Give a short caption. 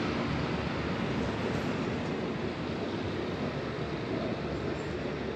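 RHN diesel railcar train pulling out of the station.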